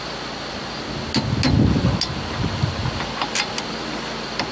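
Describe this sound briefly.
Click-type torque wrench and socket working the nuts on a rear brake drum's studs in a star pattern: a string of sharp metallic clicks and clinks at uneven intervals, the wrench clicking as each nut reaches its set 96 ft-lb.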